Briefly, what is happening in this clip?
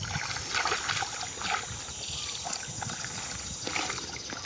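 Hands splashing and sloshing in shallow muddy water, groping through dead vegetation for fish, in irregular sharp splashes over a steady high-pitched hiss.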